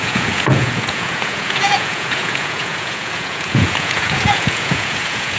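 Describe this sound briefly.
Steady rain falling on a muddy yard.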